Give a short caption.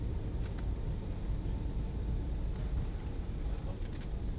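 Cabin noise in an Embraer 175 rolling on the ground after landing: a steady low rumble of its engines and wheels, with a few faint clicks.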